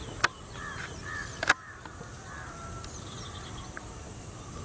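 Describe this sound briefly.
Birds calling.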